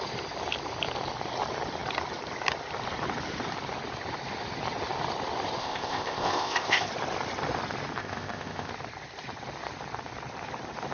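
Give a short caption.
Sea waves washing steadily against a rocky shore, with a few light plastic clicks and taps as a clear compartment lure box is opened and its small lids handled.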